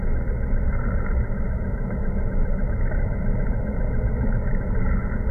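Steady, muffled low rumble of background noise with no distinct events.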